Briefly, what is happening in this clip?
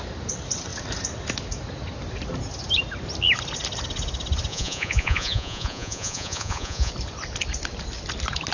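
Small birds singing in woodland.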